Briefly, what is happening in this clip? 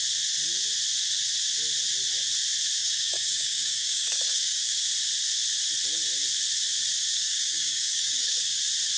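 Steady, high-pitched drone of an insect chorus that does not let up, with faint distant voices underneath.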